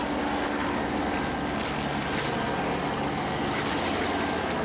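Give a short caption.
Ambient sound out on the water: motorboat engines running, with wind and waves.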